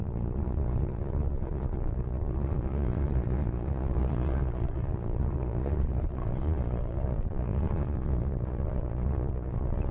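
Motorcycle riding noise: a steady low rumble of the engine and the air rushing past, picked up by a phone's microphone on the moving bike.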